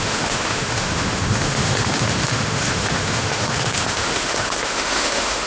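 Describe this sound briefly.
Steady rain: an even hiss full of small drop ticks, over a low wind rumble that swells and eases.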